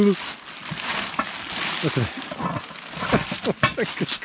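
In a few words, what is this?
plastic bag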